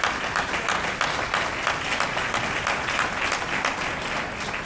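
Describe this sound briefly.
Audience applauding.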